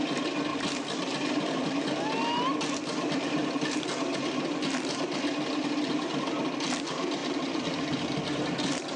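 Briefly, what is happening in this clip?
Fast Tahitian 'ote'a drumming: wooden to'ere slit drums beaten in rapid, dense rolls.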